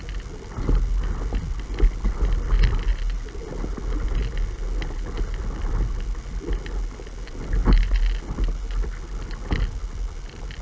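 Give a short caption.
Water splashing and lapping against the bow of a paddled kayak or board.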